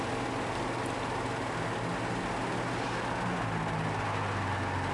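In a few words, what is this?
motor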